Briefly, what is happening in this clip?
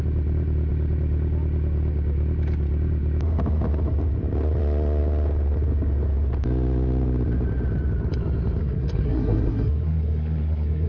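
Motorcycle engines running at a steady low idle.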